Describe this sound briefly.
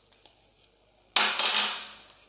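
Light clicks and rustles of hands handling things on a table.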